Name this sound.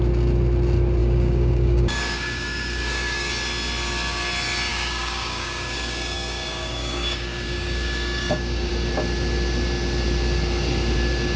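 table saw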